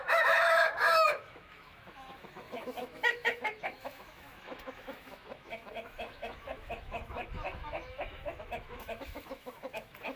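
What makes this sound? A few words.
rooster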